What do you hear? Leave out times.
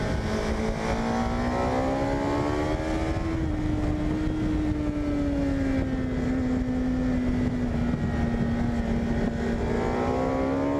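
Onboard sound of a superbike engine at speed on a race track. The engine note rises under acceleration and falls away when slowing for corners, several times over.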